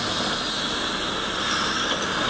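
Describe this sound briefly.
Race truck's diesel engine heard from inside the cab, pulling hard and changing up and down through the gears. A high whine climbs slowly with speed and drops away several times as it lifts off.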